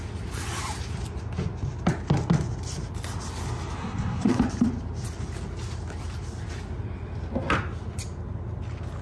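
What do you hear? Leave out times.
Hands rustling and rubbing a soft woven polyester backlit fabric sample as it is unfolded and smoothed flat on a table.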